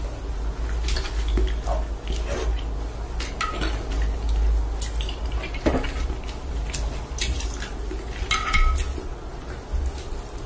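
Metal chopsticks and a spoon clicking and scraping against a glass baking dish of noodle soup, with wet slurping and eating sounds of noodles and soft-boiled egg. Many short clicks; two clinks ring briefly, about three and a half and eight and a half seconds in, over a steady low hum.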